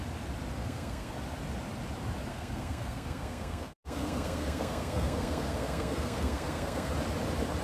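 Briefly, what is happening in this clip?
A steady rushing noise.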